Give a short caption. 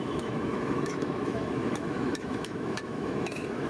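Steel ladle clinking and scraping against a steel kadai while a dry mixture is stirred, in irregular sharp clinks. Two brief metallic rings come later as the steel lid goes onto the pan.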